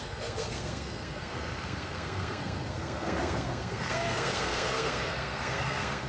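A motor vehicle heard as a steady low rumble, swelling into a louder hiss about two and a half seconds in and easing off near the end, as a vehicle passing by.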